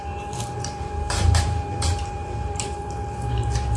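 Close-up eating sounds: chewing a mouthful of rice and curry eaten by hand, with wet mouth smacks and clicks about once a second, the loudest about one and a half seconds in. A faint steady tone hums behind.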